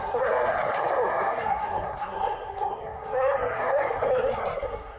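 A dog whining in long, wavering cries, with a short break around the middle.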